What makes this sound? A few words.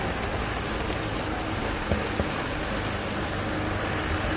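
vehicle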